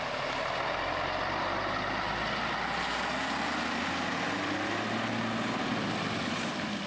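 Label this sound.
truck engine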